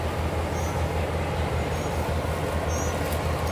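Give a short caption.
Diesel locomotive idling at the platform: a steady low engine rumble.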